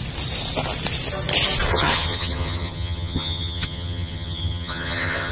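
Steady high-pitched insect chorus held at a constant pitch, with two brief knocks about one and one and a half seconds in.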